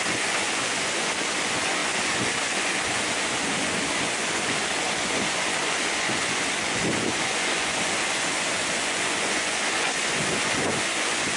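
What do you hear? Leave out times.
Heavy thunderstorm rain pouring down in a steady, dense hiss.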